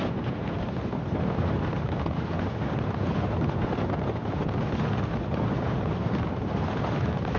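Passenger train running at speed, heard from an open coach doorway: a loud, steady rumble of the coaches on the track with wind buffeting the microphone.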